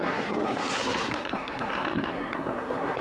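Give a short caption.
New Year's Eve fireworks: many rockets and firecrackers going off at once, a continuous dense crackle of overlapping bangs and pops.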